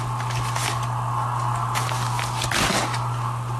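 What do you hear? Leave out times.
Plastic glitter pouches being handled in a cardboard box.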